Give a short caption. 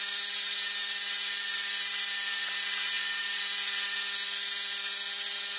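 JR Propo Venture 50 nitro RC helicopter hovering low, its two-stroke glow engine and rotors giving a steady, high-pitched whine that holds the same pitch throughout.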